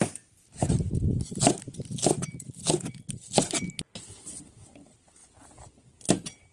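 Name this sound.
cleaver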